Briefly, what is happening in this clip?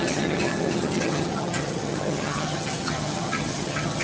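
Food frying in a pan at a food stall: a steady sizzle, with a dozen or so sharp metal clinks and scrapes of a utensil against the pan, and chatter behind.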